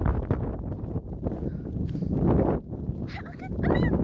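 Wind buffeting the microphone, a steady low rush, with short bits of a person's voice near the end.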